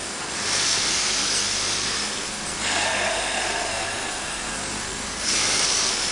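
Forceful, controlled karate breathing with the slow, tensed techniques of the Shotokan kata Hangetsu: three long hissing breaths, each lasting one to two seconds, starting about a second in, near three seconds and near five and a half seconds.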